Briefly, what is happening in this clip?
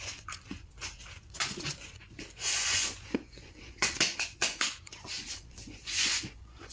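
Freezer frost being bitten and chewed: dense, irregular crisp crunching.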